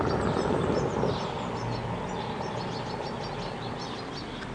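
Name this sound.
vehicle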